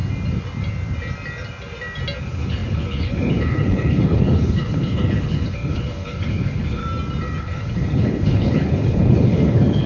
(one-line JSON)
{"title": "Feldberg, Bismarckdenkmal - cowbells", "date": "2014-09-10 19:31:00", "description": "as I approached the place all i could notice were cow bells in dense fog. within the few minutes of recording the whole hill slope cleared of the fog and dozens of cows grazing were to be seen in the distance.", "latitude": "47.87", "longitude": "8.03", "altitude": "1442", "timezone": "Europe/Berlin"}